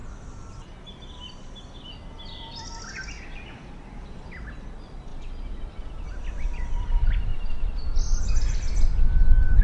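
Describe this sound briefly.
Wild birds chirping and calling in short, scattered phrases.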